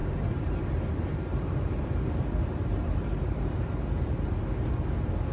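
Steady cabin noise inside an Airbus A321 on approach: jet engine and airflow noise heard from a window seat beside the wing, mostly a deep, even rumble.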